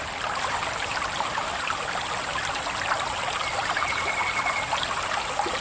乾溪, 埔里鎮成功里 - Flow sound
Stream, River scarce flow
Zoom H2n MS+XY
26 April 2016, 12:50